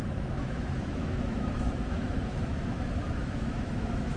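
Wind buffeting the microphone: a steady, uneven low rumble with nothing else clearly standing out.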